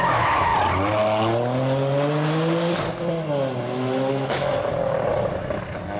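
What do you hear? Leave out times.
Toyota GR Yaris's turbocharged three-cylinder engine revving hard through the gears, its pitch climbing and dropping repeatedly as the car is thrown through tight corners, with tyres squealing and skidding in places.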